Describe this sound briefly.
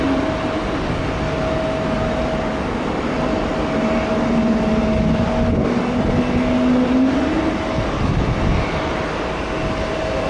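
Airbus A220-300's Pratt & Whitney geared turbofan engines running, a steady whine over an even rumble.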